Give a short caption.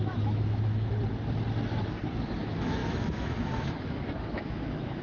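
2007 Nissan Navara pickup's diesel engine idling steadily.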